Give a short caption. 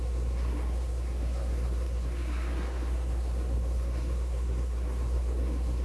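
Steady electrical mains hum with a buzz of higher overtones and a hiss, unchanging throughout.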